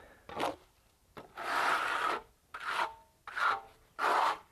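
Stucco float scraping over a fresh patch of sanded cementitious color coat in about five separate gritty strokes, the longest about one and a half seconds in and the last near the end. The float is blending the patch into the wall's existing sand finish over repaired hairline cracks.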